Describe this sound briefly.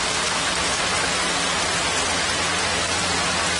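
Steady rain.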